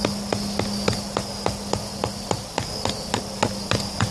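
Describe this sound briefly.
Hammer driving steel sod pins through landscape fabric into hard, dry ground.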